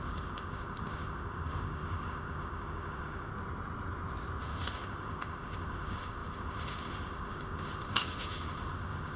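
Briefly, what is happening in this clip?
Origami paper rustling and crackling as it is folded and creased by hand.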